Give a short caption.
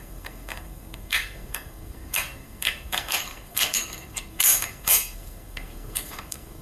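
Crossbow bolts being pushed into the Adderini crossbow's magazine, a little tight because it is new: a run of irregular sharp clicks and clacks with a few short scraping slides.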